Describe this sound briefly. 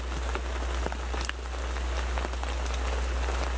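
Rain drumming steadily on a photo blind.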